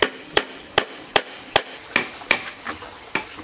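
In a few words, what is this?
wood striking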